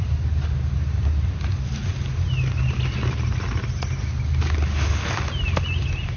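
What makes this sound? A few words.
bird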